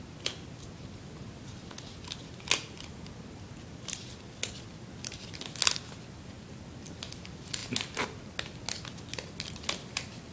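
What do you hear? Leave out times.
Clear adhesive tape being pulled off a desk tape dispenser and torn on its cutter, mixed with paper crinkling as the tape is pressed onto a folded paper boomerang. The sound is irregular short snaps and crackles.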